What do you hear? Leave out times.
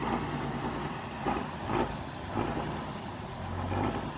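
Tatra off-road trial truck's diesel engine running under load as it works over a mud mound.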